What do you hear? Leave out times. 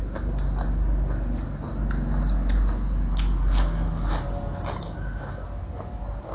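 A person chewing and biting into food close to the microphone, with many sharp crunches: mouthfuls of rice noodle salad eaten with fresh lettuce and herbs.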